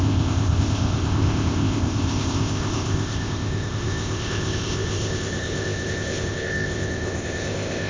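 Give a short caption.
Low, steady rumble of diesel locomotives on an approaching train, growing gradually louder.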